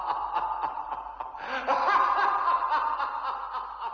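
People laughing in rapid short pulses, swelling again about one and a half seconds in and then fading out to silence.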